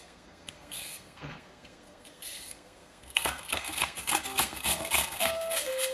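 A carrot being grated on a flat stainless-steel hand grater: rapid rasping strokes, about four a second, starting about three and a half seconds in. Before that, a few faint scrapes of a vegetable peeler on the carrot.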